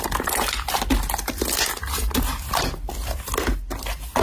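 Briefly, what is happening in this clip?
Hands squeezing and stretching soft white slime, making a string of irregular wet crackles and pops as air pockets in it are pressed out.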